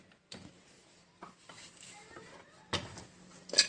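Spanners clinking and knocking on the steel casing and pipe of a V4 submersible pump as it is tightened: a few separate taps, then a quicker run of ringing metal clinks near the end.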